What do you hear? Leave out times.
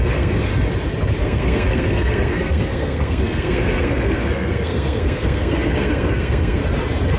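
Freight train of tank cars rolling steadily past: continuous rumble and clatter of steel wheels on the rail, holding even throughout.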